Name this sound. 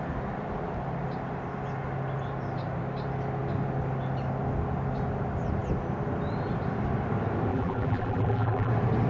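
engine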